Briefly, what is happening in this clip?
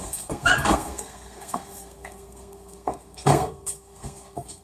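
A pet dog making a few short vocal sounds, with some light knocks in between.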